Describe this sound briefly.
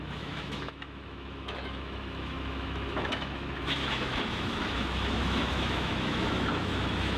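Bruks wood chipper on a Scania R620 8x4 truck chipping brush and treetops, with the truck's V8 running hard under the load. Wood crackles and splinters over a steady deep engine note. The engine note sags and recovers a few times as the feed load changes.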